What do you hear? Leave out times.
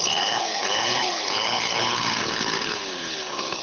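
Stihl MS 070 two-stroke chainsaw ripping lengthwise through a jackfruit log.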